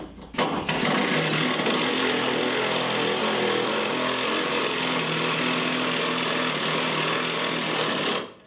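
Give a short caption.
Handheld power drill running steadily in two long runs.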